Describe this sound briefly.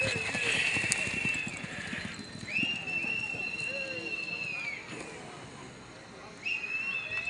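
Crioulo horses galloping on a dirt arena, their hoofbeats thudding, mixed with people's shouts.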